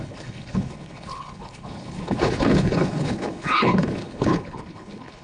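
A hard-plastic kiddie pool being tipped out and set back down on dry leaf litter: a few thumps and rustles, the loudest about two and a half seconds in.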